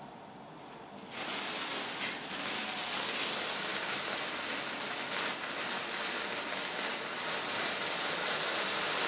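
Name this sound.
gunpowder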